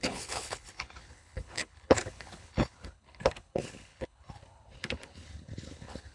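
A series of irregular knocks and thumps, two of them sharp and loud, after a short scraping rustle at the start. Faint bird calls come in over the second half.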